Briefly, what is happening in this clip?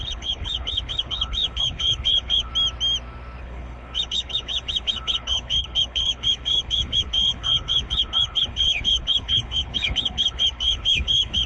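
Osprey calling from the nest.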